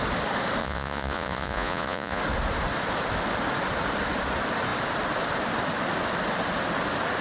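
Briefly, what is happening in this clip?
Muddy flash-flood water rushing and churning over rocks, a steady loud whitewater rush that keeps up without a break.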